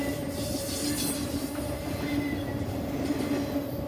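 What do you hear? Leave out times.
Double-stack intermodal freight cars rolling past: a steady rumble and clatter of steel wheels on rail, with a continuous low hum and several brief high-pitched wheel squeals.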